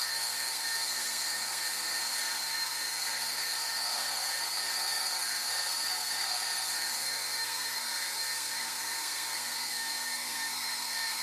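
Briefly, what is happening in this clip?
A 1/2 HP bench grinder running steadily with its constant motor whine while a lathe form tool is freehand ground against the wheel. Stretches of grinding hiss come and go as the bit is pressed to the wheel.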